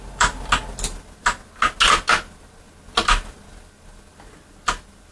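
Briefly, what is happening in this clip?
Typing on a computer keyboard.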